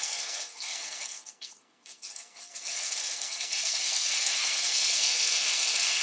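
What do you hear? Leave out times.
Water under pressure hissing out of the loosened copper pressure-line fitting on a jet pump's pressure switch, with the pressure tank not yet drained. Two stretches of hiss: a short one.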